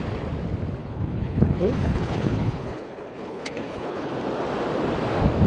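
Waves washing on a stony shore, with wind buffeting the microphone in low rumbling gusts; a single sharp click about three and a half seconds in.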